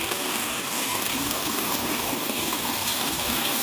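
Water running steadily through a wooden gem-mining sluice.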